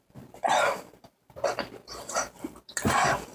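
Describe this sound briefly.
A person chewing a big mouthful of solid chocolate, with several separate loud, noisy breaths or huffs through the nose and mouth between stretches of quiet.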